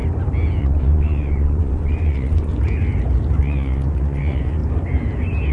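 A flock of waterbirds calling over and over: short calls that rise and fall, about two a second, over a steady low rumble.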